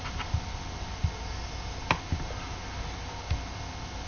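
A few scattered clicks from a computer's mouse and keyboard, the loudest about two seconds in and near the end, over a low steady hum.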